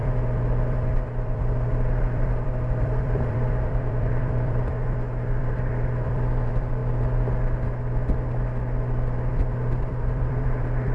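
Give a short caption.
Honda Gold Wing's flat-six engine at steady cruising speed, with wind and road noise.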